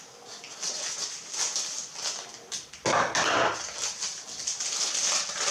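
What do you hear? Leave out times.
Foil wrapper of a Mexican chocolate tablet crinkling and crackling as it is peeled open by hand.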